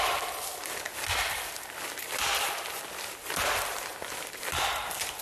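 Axe chopping into wood with five even strokes, about one a second, each a sharp thunk with a short rustle after it.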